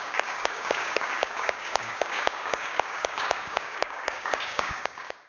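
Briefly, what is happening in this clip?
Audience applauding.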